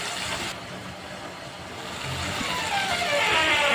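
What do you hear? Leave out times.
Onion-spice paste sizzling in oil in a non-stick pan.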